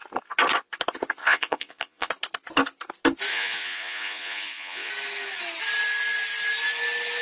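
Hand-tool work: a quick run of sharp clicks and taps, then a steady hiss with a faint wavering whine that cuts off abruptly.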